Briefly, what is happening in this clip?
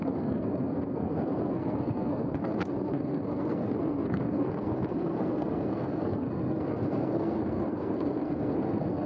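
Steady wind rushing over the microphone of a moving electric bike, with a constant low hum underneath.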